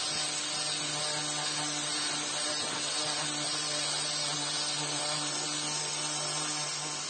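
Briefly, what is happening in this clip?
Electric angle grinder with an abrasive sanding disc running continuously against a steel knife blade made from an old handsaw, grinding off rust and polishing the steel.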